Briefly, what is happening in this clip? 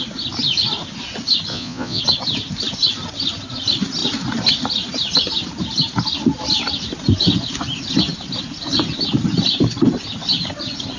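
Lambs and a piglet feeding on alfalfa hay in a trough: hay rustling and munching with a few sharp knocks against the trough.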